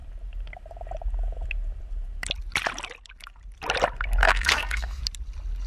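Muffled low rumble of water around a submerged camera, then loud splashing and sloshing in bursts, about two and three and a half seconds in, as the camera breaks the surface and a hooked bonito is pulled up thrashing at the boat's side.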